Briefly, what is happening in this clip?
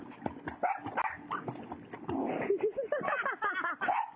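A small dog barking and yipping over and over, with water splashing around it.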